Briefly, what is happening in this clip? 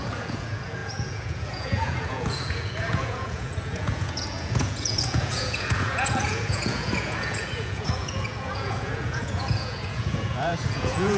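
Basketball game in a large echoing gym: a ball being dribbled and bouncing on the hardwood court, with indistinct shouts and chatter from players and spectators.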